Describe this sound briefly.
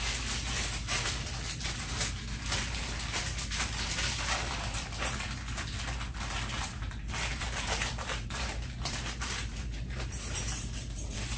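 Small metal screws and fittings clinking as they are handled from a plastic hardware bag.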